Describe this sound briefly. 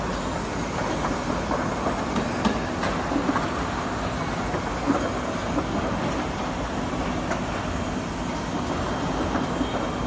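Automatic soldering robot and factory machinery running steadily.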